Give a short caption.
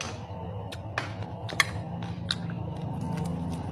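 Crisp lechon (roast pig) skin and meat being torn apart by hand and bitten, giving irregular sharp crackles and crunches, close to the microphone.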